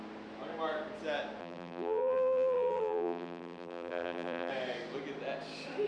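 A long vocal call about two seconds in, rising and then falling in pitch over just over a second, the loudest sound here, set between short bits of voice with no clear words.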